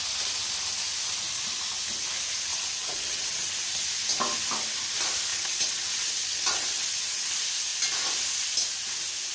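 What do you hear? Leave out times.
Boiled vegetables sizzling in hot oil in a metal kadhai, stirred with a spoon that knocks and scrapes against the pan at scattered moments over a steady frying hiss.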